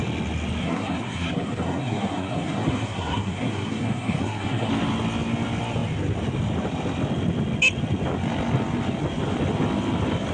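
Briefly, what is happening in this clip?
A road vehicle running steadily while travelling, with road and wind noise.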